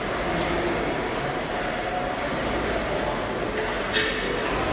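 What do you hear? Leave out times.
Steady workout noise in a gym.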